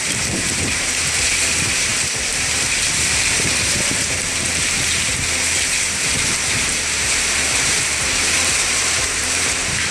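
Steady rain falling, an even hiss with a faint low hum beneath it.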